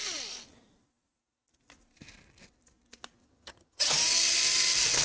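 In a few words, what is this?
power screwdriver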